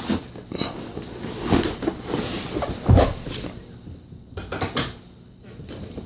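A cardboard shipping box is handled and shifted on a hardwood floor, with scattered rustles and light taps. One loud, deep thump about two and a half seconds in, as the box comes down on the floor, and a couple of smaller knocks around four and a half seconds in.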